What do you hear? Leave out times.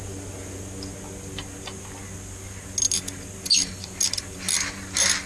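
Hand tools clicking on a lawnmower engine.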